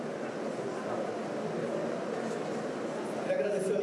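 Audience chatter in a large hall: many voices talking at once in a steady murmur, with one voice standing out near the end.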